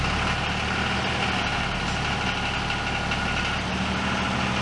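Garden tractor engine idling steadily, just after being started.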